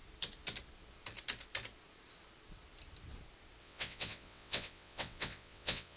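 Computer keyboard being typed on: a short run of keystrokes about half a second in, then a longer run of keystrokes in the second half, as a login username and password are entered.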